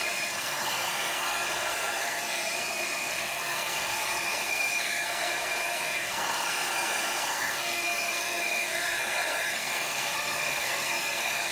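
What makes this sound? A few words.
blower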